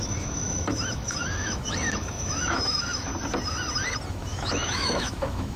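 Brushless motor of an RC scale rock crawler whining in short bursts of throttle, the pitch rising and falling with each burst, as the truck struggles for grip on a slick, muddy rock. Two sharp clicks come between the bursts, about a second in and past halfway.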